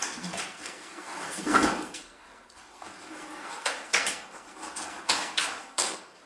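Wet cement mortar being tipped out of a bucket onto a floor screed: the scrape and knock of the bucket and slaps of mortar landing, with a louder scrape about one and a half seconds in and a run of sharp knocks in the second half.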